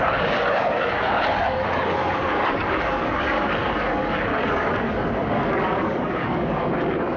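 F/A-18 Hornet jet climbing steeply overhead: steady, loud rushing jet noise from its twin turbofan engines.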